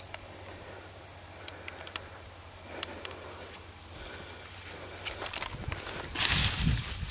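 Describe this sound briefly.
Footsteps through dense leafy turnip plants.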